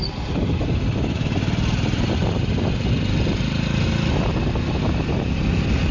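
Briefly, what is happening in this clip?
Motorcycle being ridden along a road: the engine running under way with road noise, a steady low rumble.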